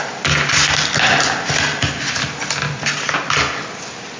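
Taps and clicks of a small microphone being handled close to the phone, with a woman's voice humming or murmuring low between them.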